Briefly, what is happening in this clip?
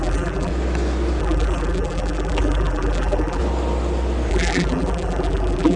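A fishing trawler's engine running with a steady low drone.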